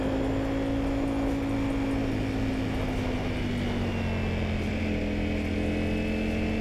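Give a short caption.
Ducati Panigale V4S's 1,103 cc V4 engine pulling under acceleration, its pitch rising steadily.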